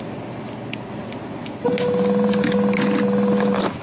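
Small electric drive motors of a hobby robot spinning its plastic wheels during a motor test: a steady hum with clicking starts about two seconds in and cuts off after about two seconds.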